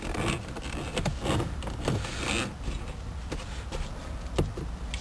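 Hands pushing and pulling on the plastic center-console trim of a 2004 Honda Civic, giving scattered plastic clicks and rustles as a stubborn retaining clip in back refuses to release. The sharpest click comes just before the end.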